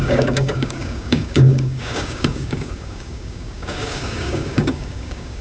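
Locking pliers gripping and working a steel eye bolt to bend it closed: one sharp metallic click about a second in, then a few faint clicks and scrapes.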